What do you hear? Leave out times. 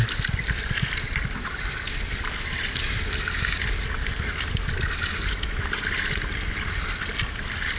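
Kayak paddle strokes: the blades of a double-bladed paddle dipping and pulling through calm river water, with small splashes and drips. Under them runs a low rumble of wind on the helmet camera's microphone.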